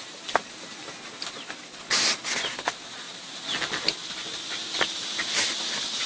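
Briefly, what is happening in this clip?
Outdoor natural ambience.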